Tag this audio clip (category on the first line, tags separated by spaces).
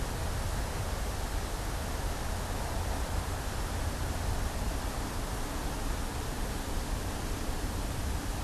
Soundscapes > Nature
alice-holt-forest field-recording meadow natural-soundscape nature phenological-recording raspberry-pi soundscape